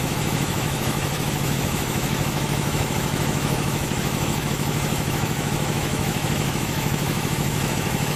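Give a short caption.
Band sawmill running steadily, its blade cutting lengthwise through a log, with the engine-like drone of its drive.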